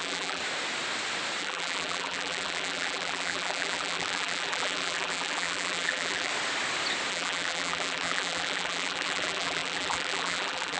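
Falling water of a waterfall and river in the gorge below: a steady, even rush that never lets up.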